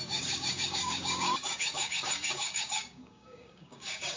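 A baby monkey chewing and smacking on custard apple flesh: a quick, scratchy, evenly repeating rasp that breaks off for about a second near the end and then starts again.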